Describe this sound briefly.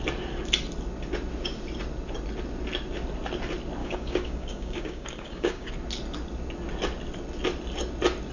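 A person chewing food while eating a meal, with many irregular soft clicks and small crunches. A low steady hum runs underneath.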